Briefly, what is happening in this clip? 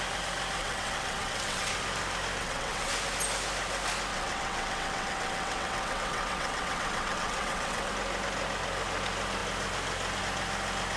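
Heavy diesel machinery running steadily: the Rotochopper B66 grinder working, with the CAT 320E excavator feeding it, making a deep, even engine drone. A few sharp cracks of wood break through now and then.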